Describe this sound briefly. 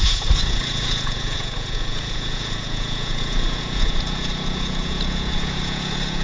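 Engine of a two-wheel-drive off-road motorcycle running steadily, heard from on the bike.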